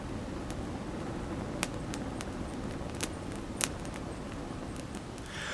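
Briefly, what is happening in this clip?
A person blowing long, steady breaths into a smouldering tinder bundle of fine twigs and dry rotten woodpecker-hole wood to bring it to flame.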